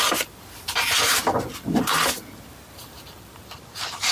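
Large sheets of 12x12 scrapbook paper being turned and slid over one another by hand. There are soft rustles in the first two and a half seconds, a short silence, then another rustle near the end.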